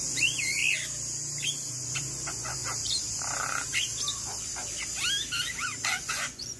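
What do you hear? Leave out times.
Javan myna (jalak kebo) singing a long varied run of harsh chatter, quick clicks and short whistled glides.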